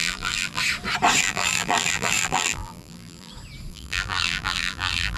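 Commando wire saw rasping through the trunk of a dead tree, pulled back and forth in quick strokes, about four a second. The sawing stops for about a second near the middle, then starts again.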